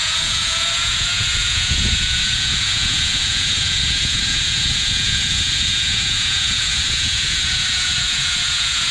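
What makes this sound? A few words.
zipline trolley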